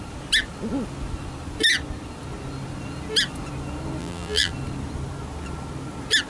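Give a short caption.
Paradise shelducks calling.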